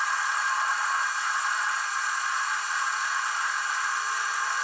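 Warco WM180 mini lathe turning mild steel with a CCMT carbide insert at 0.5 mm depth of cut: a steady, loud hissing noise of the cut, with faint steady tones from the lathe underneath.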